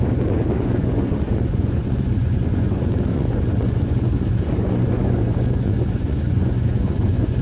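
UTV engine running steadily: a low, even drone with rumbling noise beneath it and no change in pitch.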